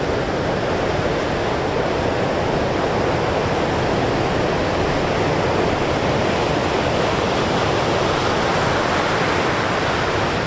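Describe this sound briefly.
Ocean surf breaking on a beach.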